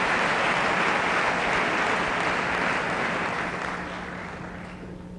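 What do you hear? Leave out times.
Theatre audience applauding.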